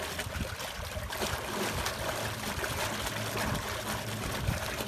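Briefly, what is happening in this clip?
Propeller of an electric-converted outboard motor churning water in a test barrel.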